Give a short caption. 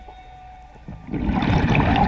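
Scuba diver breathing through a regulator underwater.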